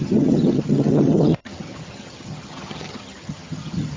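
A horse making a low, rough, fluttering sound that cuts off abruptly about one and a half seconds in, leaving only faint background noise.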